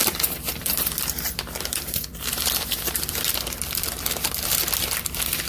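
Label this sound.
plastic bag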